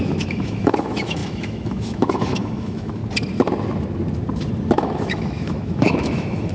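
Tennis rally on a hard court: rackets striking the ball back and forth at an even pace, six strikes about 1.3 seconds apart.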